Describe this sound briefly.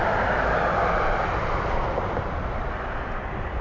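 Airbus A330-243 jet engines (Rolls-Royce Trent 700 turbofans) running as the airliner rolls on the runway.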